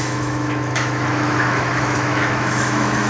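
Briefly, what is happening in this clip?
Wire mesh fence panel welding machine running with a steady low electrical hum and a haze of machinery noise.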